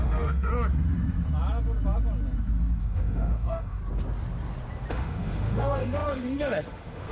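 Glass-bottom tour boat's engine running, a steady low rumble that is the loudest sound throughout, with people's voices over it at times.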